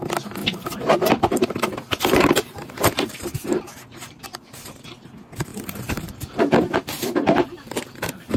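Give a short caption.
Hard clear plastic storage trays and plastic-wrapped goods handled on a tabletop: scattered sharp taps and clicks of plastic.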